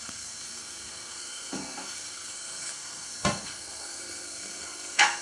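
Samsung WW80J5555FWEU front-loading washing machine drum turning in a Delicates 40°C wash: a steady hiss with a few short knocks and sloshes, the loudest two close together near the end.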